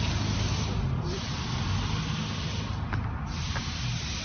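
A steady hiss over a low rumble. The hiss thins out of the high end briefly twice, about a second in and about three seconds in.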